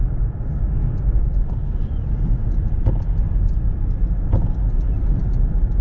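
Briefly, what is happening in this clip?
Car cabin noise while driving: a steady low rumble from the road and engine.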